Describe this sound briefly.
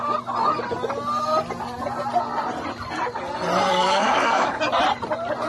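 A mixed flock of laying hens, Rhode Island Reds, Barred Plymouth Rocks and Black Australorps among them, clucking and murmuring continuously, many birds calling over one another.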